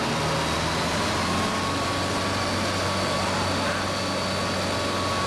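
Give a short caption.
Kubota DC-105X combine harvester's diesel engine running hard at full throttle, steady and loud.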